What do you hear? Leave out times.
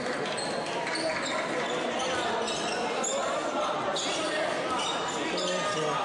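Handball game in an echoing sports hall: the ball bouncing on the court with short knocks throughout, under players' and spectators' indistinct shouting.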